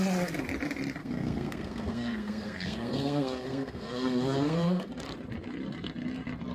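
Hyundai i20 R5 rally car's turbocharged four-cylinder engine driving hard past on a gravel stage, its pitch climbing and dropping three or four times as it shifts up through the gears. About four and a half seconds in, the sound drops away and the engine note carries on quieter and steadier.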